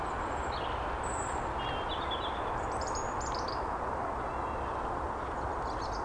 Daisy Dip, Swaythling, Southampton, UK - 002 Birdsong, child, mum playing football
In Daisy Dip, with a Tascam DR-40
2 January 2017